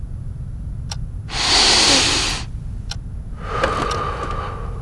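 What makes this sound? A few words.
clock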